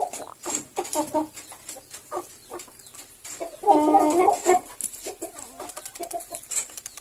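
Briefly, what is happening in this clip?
Pama chickens clucking softly a few times.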